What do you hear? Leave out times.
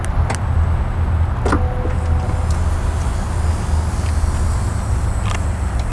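Power sliding door of a 2008 Chrysler Town & Country opening on its motor.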